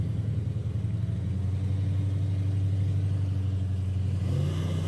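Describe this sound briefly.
Turbocharged Buick Grand National and supercharged Cadillac CTS-V holding at the line with a steady low engine drone.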